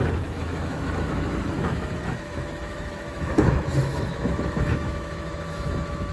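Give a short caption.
2024 Autocar McNeilus ZR automated side-loader garbage truck working its arm: the engine runs and rises under load while the hydraulics whine, as the arm lifts, dumps and sets down wheeled garbage carts. Several sharp knocks and bangs come from the carts and the arm.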